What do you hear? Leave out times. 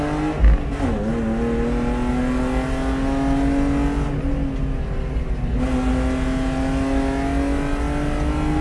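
BMW E36 320i's 2.0-litre straight-six race engine heard on board, pulling hard up a hillclimb. The revs climb and drop over and over through gear changes, with lifts off the throttle for bends.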